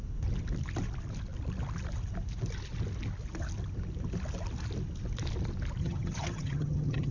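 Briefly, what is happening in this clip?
A double-bladed paddle dipping and splashing in the water, stroke after stroke, as an inflatable kayak is paddled.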